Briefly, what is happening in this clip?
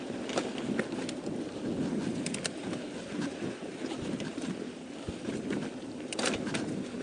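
Mountain bike rolling fast down a dirt forest trail: a steady rumble of tyres over dirt and leaves, with frequent sharp clicks and knocks as the bike rattles over stones and bumps.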